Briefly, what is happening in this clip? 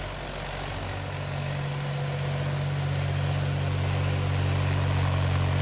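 Mahindra 265 DI tractor's three-cylinder diesel engine running steadily under load as it drives a six-foot rotavator tilling wet soil.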